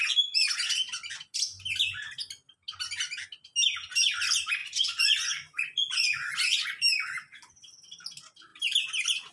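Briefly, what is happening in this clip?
A mixed aviary of small parrots and finches (lovebirds, long-tailed parakeets, Java sparrows and cockatiels) squawking and chirping over one another in repeated shrill bursts with short pauses between.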